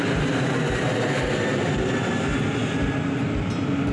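Steady jet-engine noise from a Lion Air Boeing 737 airliner climbing out just after takeoff.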